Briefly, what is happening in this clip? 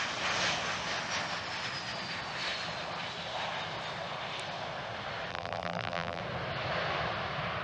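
Boeing 737-800's CFM56 jet engines roaring as the airliner passes low and lands.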